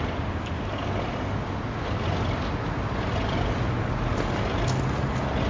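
Class 37 diesel locomotive approaching under load, its English Electric V12 engine rumbling steadily and slowly growing louder, while it hauls a failed Class 47. A few faint clicks come near the end.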